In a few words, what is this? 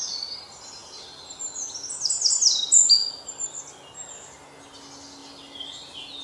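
bird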